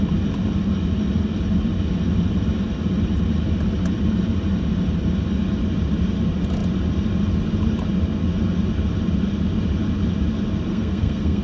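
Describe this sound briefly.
Steady low rumble of the Audi A8's W12 engine idling, heard from inside the cabin, unchanging throughout.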